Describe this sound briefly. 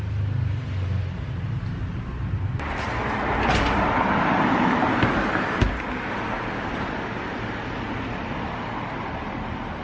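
Street traffic: a low engine rumble.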